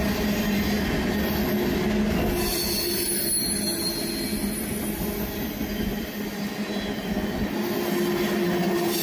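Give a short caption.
A freight train of loaded tank cars rolling past close by, with a steady rumble of steel wheels on rail. High-pitched wheel squeals come and go several times.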